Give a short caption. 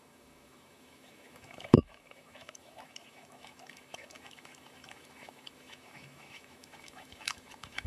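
Slime mixture of laundry glue and borax being stirred in a ceramic bowl with a thin wooden stick: a long run of small clicks and wet ticks of the stick against the bowl.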